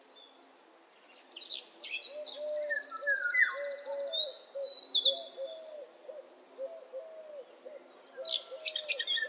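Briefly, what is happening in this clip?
Birdsong from several birds: runs of low, evenly repeated calls, with higher chirps and short whistles over them.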